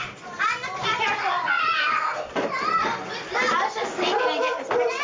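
Several children talking and calling out at once, their high voices overlapping.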